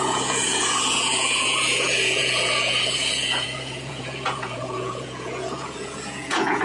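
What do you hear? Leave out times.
Diesel engine of a backhoe loader running steadily while its bucket tips a load of earth into a tractor trolley.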